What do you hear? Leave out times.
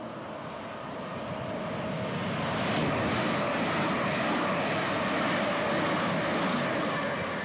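A train passing along the line.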